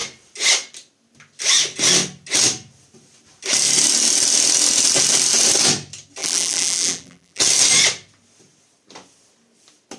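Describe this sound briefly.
Catpower 4226 cordless impact wrench driving a long wood roof screw into a log. It runs in stop-start bursts.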